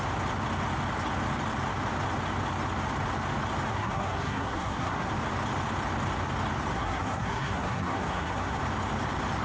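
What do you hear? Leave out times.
Heavy truck diesel engine idling, a loud, even drone that cuts in abruptly out of silence and holds steady.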